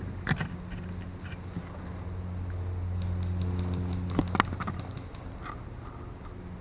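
Dry fallen leaves crackling in a few short rustles as someone shifts in deep leaf litter, over a steady low hum that swells about halfway through and then fades.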